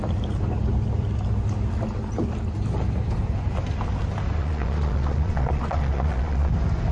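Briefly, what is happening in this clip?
Steady low drone of a vehicle engine running under way.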